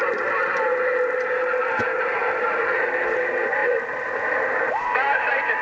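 Receiver audio from a President HR2510 radio tuned to 27.085 MHz: a steady, thin-sounding hiss of static with faint, garbled voices of distant stations. About five seconds in, a steady whistle of a heterodyning carrier comes in, with warbling voice around it.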